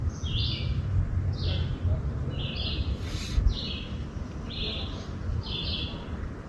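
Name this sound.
bird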